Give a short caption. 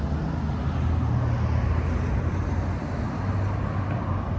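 City street traffic noise: a steady wash of passing vehicles with a continuous low rumble.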